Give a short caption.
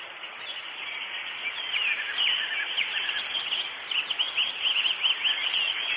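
A continuous high-pitched chorus of birds chirping and twittering.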